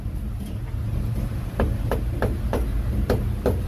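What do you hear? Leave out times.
Cleaver chopping cooked meat on a cutting board.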